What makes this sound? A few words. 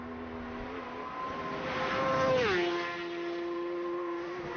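motorcycle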